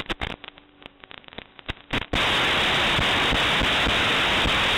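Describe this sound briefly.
Static from an analog FPV video link: a steady electrical hum with crackling and popping that grows denser.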